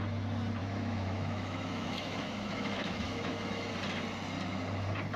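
Diesel engine of a wheeled excavator running steadily under load, a low even drone, with a few light knocks as it works the soil.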